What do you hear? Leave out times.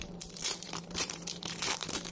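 A trading-card booster pack's foil wrapper being torn open and crinkled.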